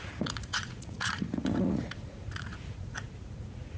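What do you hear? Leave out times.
Plastic Lego Technic pieces clicking and rattling as a hand-held model is handled.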